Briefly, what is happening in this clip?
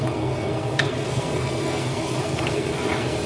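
Food frying in a pan on a gas stove while being stirred, with scattered taps and scrapes of the utensil against the pan over a steady sizzle.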